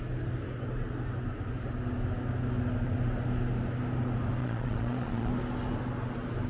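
A motor vehicle's engine running at a steady low hum, holding one pitch without revving.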